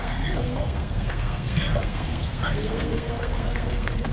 Riccarton Market, Christchurch, New Zealand - Sounds of the market
Zoom H4n, internal mics. Sound next to book stalls.